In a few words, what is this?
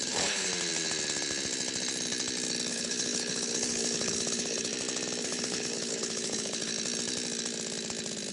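chainsaw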